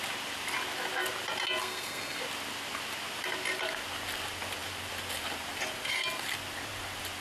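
Metal tongs clinking and scraping against a cast iron Dutch oven while a whole raw chicken is set into it, in three brief clusters of light clicks and knocks about one, three and six seconds in.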